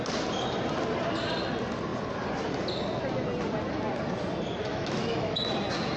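A frontball rally: the ball smacks against the front wall and court floor several times, each hit echoing in the hall, with short high shoe squeaks on the court floor. A steady murmur of crowd chatter runs under it.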